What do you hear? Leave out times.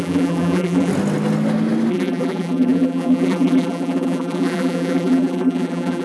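Volvo B10BLE bus's rear-mounted six-cylinder diesel engine heard from inside the saloon, running steadily on a low note.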